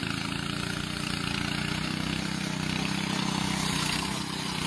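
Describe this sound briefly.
Small petrol engine of a remote-control lawn mower running steadily as it cuts grass.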